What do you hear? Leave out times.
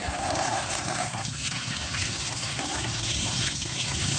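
Fine jet of water hissing from a handheld sprayer and splashing onto a wire bird cage and its plastic floor, the bath for a caged bird.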